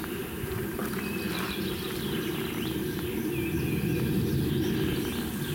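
Small birds giving several short, high chirps, over a steady low rumbling noise.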